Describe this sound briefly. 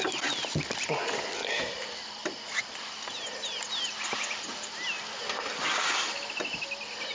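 Bush ambience of small birds chirping, with short falling calls and quick trills, over a faint steady low hum.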